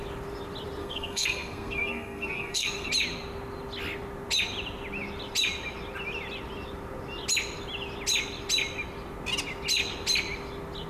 Pearl Ave, Peterborough, ON, Canada - 7 a.m. Mar. 25, 2020 field recording
The microphone is a Sennheiser mono shotgun mic, positioned in the window of a third floor attic of a house in Peterborough, Ontario, Canada. Peterborough is a small city located between Toronto and Ottawa with a long history of working class manufacturing jobs, and more recently the city has been strongly influenced by two post-secondary institutions. The neighbourhood where the microphone is positioned is just adjacent to downtown Peterborough and is known as The Avenues. It was initially built as a suburb to house the workers employed at the General Electric manufacturing facility. The facility is now a nuclear processing plant, and the neighbourhood has evolved to house a mix of tenants and homeowners – from students renting homes to the middle and working classes.
This microphone picks up lots of sounds of residential life – the sounds of heating exhaust from houses, cars and trucks coming and going, and people going about their day.
Ontario, Canada, 25 March 2020, 07:26